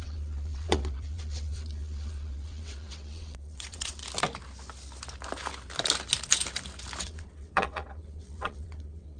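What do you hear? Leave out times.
Things being unpacked by hand: rustling of a cloth bag and packaging, with many small clicks and knocks as bottles and containers are set down on a granite countertop.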